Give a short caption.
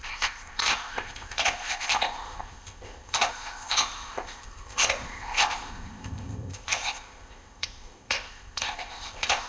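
Hydraulic bottle jack of a 12-ton shop press being pumped.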